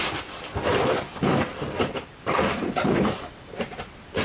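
Hands rummaging through scrapbooking supplies, including a plastic compartment box of small embellishments: about half a dozen short bursts of rustling and clattering.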